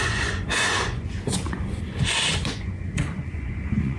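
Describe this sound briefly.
A man breathing hard and gasping while weeping.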